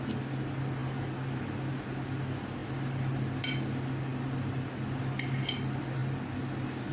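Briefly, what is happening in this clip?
A knife clicking now and then against a ceramic plate as a soft steamed cake is sliced.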